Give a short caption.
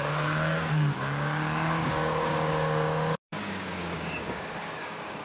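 Engines of off-road UAZ and GAZ 4x4s revving up and down hard as they drive through mud and snow, the pitch rising and falling again and again. It is heard in three separate stretches.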